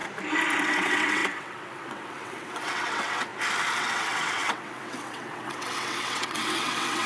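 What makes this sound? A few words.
rotary dial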